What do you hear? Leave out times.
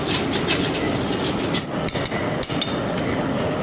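Loud, steady mechanical noise, like a blower burner or motor running, with a pulsing low rumble.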